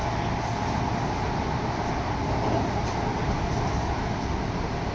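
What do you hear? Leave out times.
Odakyu Odawara Line commuter train running at speed, heard from inside the carriage as a steady rumble and rush, with air blowing in through an open window.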